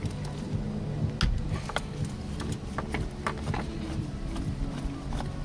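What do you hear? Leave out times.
Irregular sharp metallic clicks and taps from a screwdriver working at the back of a Vauxhall Astra G steering wheel to release the driver's airbag clips. The ignition keys jangle on their ring.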